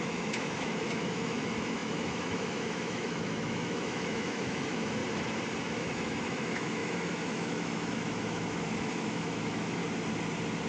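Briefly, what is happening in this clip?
JCB 3DX backhoe loader's diesel engine running steadily under working load as the rear backhoe arm digs.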